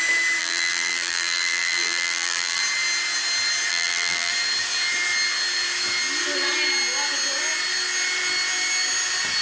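Electric air pump running steadily as it blows air into an inflatable pool, a constant motor whine over a rush of air.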